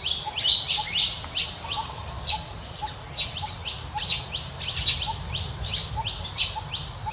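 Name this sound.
chirping animal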